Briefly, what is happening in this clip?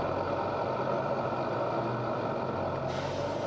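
Volvo B9TL double-decker bus heard from inside the passenger saloon: its nine-litre six-cylinder diesel runs, its pitch rising and falling as the bus drives. Several short hisses of compressed air come from the bus's air system.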